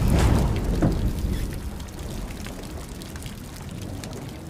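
Rain falling, with a steady hiss of water and many scattered drips. Two louder knocks come about half a second and a second in.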